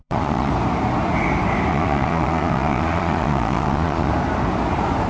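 Steady outdoor city ambience: an even low rumble with no distinct events, cutting out for an instant about a third of half a second in.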